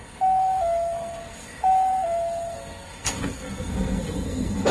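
Inside an Osaka Monorail 2000-series car: a two-note falling chime sounds twice, then the sliding doors run shut with a low rumble and close with a sharp clunk near the end.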